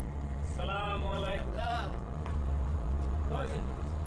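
A few short spoken exclamations by a man, about a second, two seconds and near four seconds in, over a steady low hum.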